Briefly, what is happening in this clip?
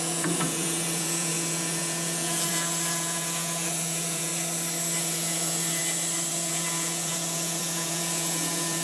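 CNC router spindle running steadily while its bit carves a foam block.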